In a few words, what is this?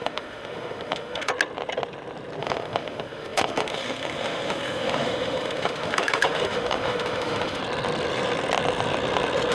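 bicycle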